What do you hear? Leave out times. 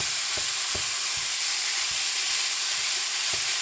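Ground beef sizzling in a hot skillet.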